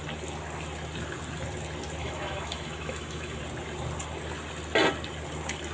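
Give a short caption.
Stuffed bitter gourds (karela) in masala gravy bubbling steadily in a kadai.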